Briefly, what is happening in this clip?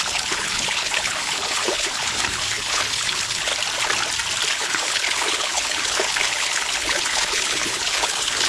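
Water trickling and burbling steadily in a small forest stream.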